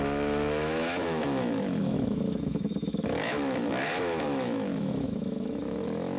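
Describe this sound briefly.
Motorcycle fitted with an aftermarket M4 slip-on silencer, revved repeatedly. The exhaust note rises and falls several times.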